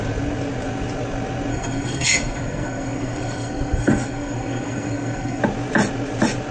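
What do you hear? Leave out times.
Steel cleaver chopping vegetables on a thick wooden chopping block.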